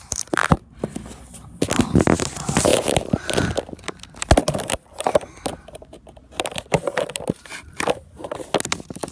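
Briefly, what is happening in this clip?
Handling noise from a phone camera being picked up and moved about: irregular close knocks, scrapes and crinkly rustling, with several sharp knocks standing out.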